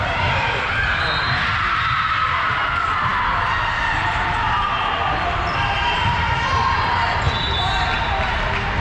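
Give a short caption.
Busy sports-hall din: many voices talking and calling, with balls bouncing on the hardwood courts, all echoing in the big hall. Now and then short high-pitched tones cut through.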